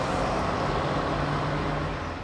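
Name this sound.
car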